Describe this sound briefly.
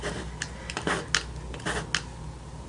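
BIC Wite-Out correction tape dispenser pressed and drawn in short strokes across smooth planner paper, giving scattered soft rasps and clicks.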